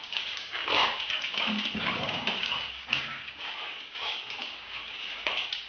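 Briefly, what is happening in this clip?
Two Staffordshire bull terriers play-fighting in a tug of war over a cloth toy: irregular growling with scuffling and bumping throughout.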